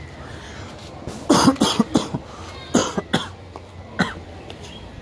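A person coughing close to the microphone in a fit: a quick run of about five coughs, then two more, then a single last cough.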